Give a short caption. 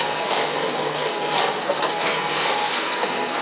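A 10-head multihead weigher feeding dumplings into a vertical packing machine, running with a steady two-note machine hum.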